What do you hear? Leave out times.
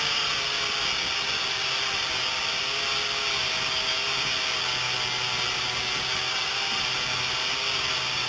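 Angle grinder fitted with a sanding disc, running steadily as it sands cured epoxy and fiberglass seams. Its motor tone shifts up and down a few times as the pressure on the work changes, over a constant gritty hiss.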